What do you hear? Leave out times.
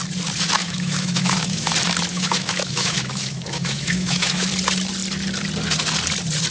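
Clumps of sand-cement mixture crumbled by hand into a tub of water: a dense stream of gritty crackles as grains and lumps pour and splash into the water.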